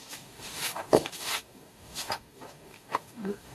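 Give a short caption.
Hands kneading flour bait dough in a stainless steel bowl: faint, irregular pats, squishes and scrapes, with sharper knocks of hand and dough against the metal.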